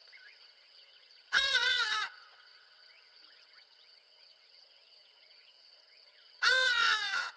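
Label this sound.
bird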